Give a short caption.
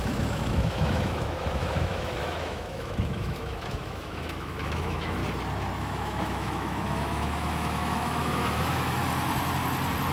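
Kubota L50 turbo diesel tractor engine running under load.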